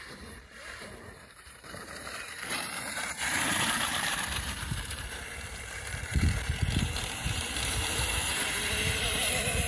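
Husqvarna EE5 electric kids' motocross bike riding by: the electric motor's whine and the tyres on dirt swell to their loudest about three seconds in, and near the end the motor's whine rises in pitch as the bike speeds up.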